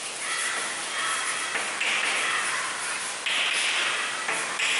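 Chalk writing on a blackboard: faint scratching broken by a few sharp taps of the chalk against the board, the loudest about three and a half seconds in.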